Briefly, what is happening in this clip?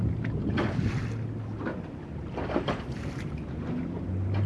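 Wind gusting on the microphone over a low steady hum.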